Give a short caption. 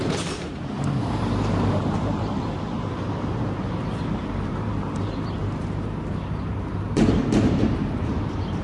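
Düwag GT-W D8 articulated tram.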